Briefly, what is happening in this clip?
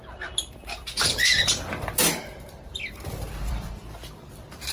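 Caged lovebirds chirping and squawking in short calls, with wing flutter and the clatter of a plastic feed cup being pulled from the cage wire.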